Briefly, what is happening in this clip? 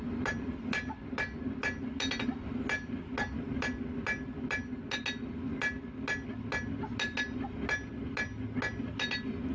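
Hand hammer forging a red-hot steel rod on an anvil.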